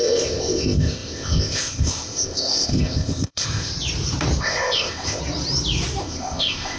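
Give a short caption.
Small birds chirping, many short falling chirps repeated over a steady low background hum.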